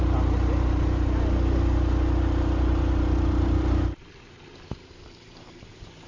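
Motor scooter riding along, its small engine running steadily under wind and road noise. It cuts off abruptly about three and a half seconds in, leaving a much quieter outdoor background with a few faint clicks.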